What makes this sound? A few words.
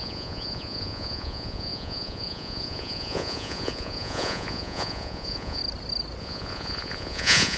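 insect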